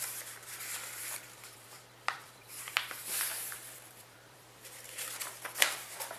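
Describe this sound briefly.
Sheet of origami paper rustling and crinkling as it is folded and its creases pressed flat by hand.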